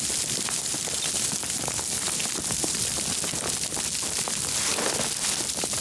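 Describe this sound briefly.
A pile of papers and books burning in a large fire, crackling steadily over the rushing noise of the flames.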